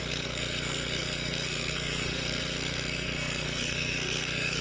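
Arc welder crackling and hissing steadily while welding steel sheeting onto a sea-wall I-beam anchor, over the steady hum of a running engine.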